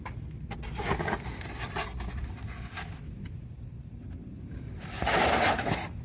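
Cardboard cable guard of a Legrand wiring enclosure being pulled back by hand and rubbing against the enclosure's plastic frame: a few short scrapes and rustles, then a louder scrape lasting about a second near the end.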